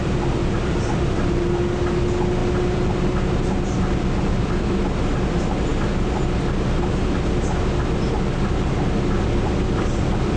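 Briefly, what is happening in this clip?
Scania K280UB bus under way, heard on board: its 9.3-litre five-cylinder DC9 diesel and ZF EcoLife automatic gearbox running over steady road noise.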